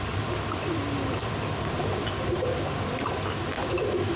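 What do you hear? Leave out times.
A man chewing a mouthful of takoyaki, with scattered small mouth clicks and smacks over a faint steady hum.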